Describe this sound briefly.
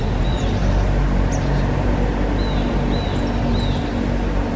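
Small birds chirping repeatedly in short, hooked calls over a steady low rumble.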